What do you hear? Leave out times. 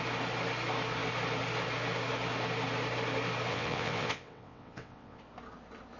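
Cuisinart food processor puréeing cooked tomatoes, peppers and onions.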